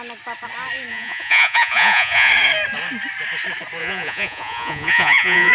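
Gamecocks crowing: one long crow starts about one and a half seconds in, and another comes near the end.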